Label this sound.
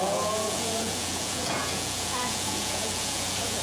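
wok stir-fry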